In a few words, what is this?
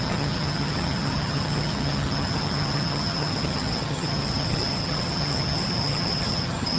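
insect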